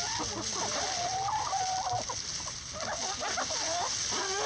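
A flock of hens clucking and calling over one another, several calls overlapping, some of them long wavering notes.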